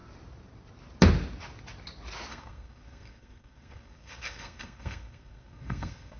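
Scattered knocks, clicks and light scrapes from hand work on a bus door's window and its rubber seal. One sharp knock about half a second in is the loudest, followed by lighter taps and a brief scrape.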